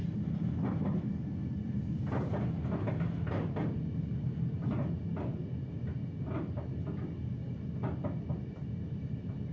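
Ride noise inside a moving RA2 railbus car: a steady low rumble with irregular sharp knocks and clicks, one or two a second.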